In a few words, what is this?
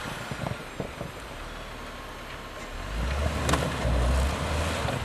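Jeep engine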